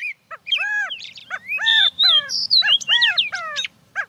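Birds singing outdoors: a busy run of short, arched chirps, about three a second, with a brief higher falling whistle a little over two seconds in.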